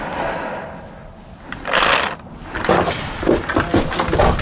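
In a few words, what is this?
footsteps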